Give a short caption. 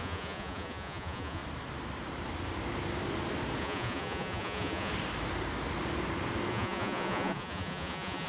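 Road traffic: a steady wash of car and truck engines and tyres.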